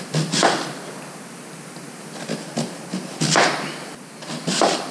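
Kitchen knife slicing through a Korean radish and knocking down onto the cutting board: three sharp chops, about half a second in, past the middle and near the end, with lighter taps between.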